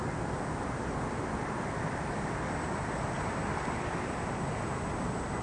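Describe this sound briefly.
Steady low rumble of distant city traffic, even and unbroken, with no single passing vehicle or other event standing out.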